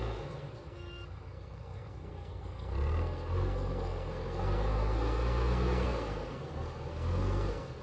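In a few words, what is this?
backhoe loader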